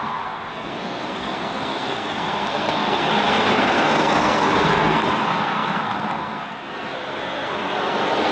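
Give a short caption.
Three drive-bys of a VW Tiguan R-Line with the 240 hp twin-turbo four-cylinder diesel.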